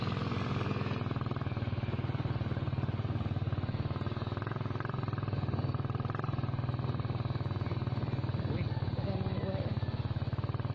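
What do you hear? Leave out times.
Small motorcycle engine running steadily under way, a continuous low drone with road and wind noise over it.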